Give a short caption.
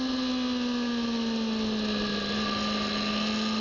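Kawasaki ZX-10R inline-four sportbike engine at high revs on a race track, heard from on board.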